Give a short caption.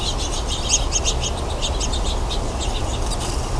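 Small songbirds chirping and twittering in quick high notes over a steady low rumble.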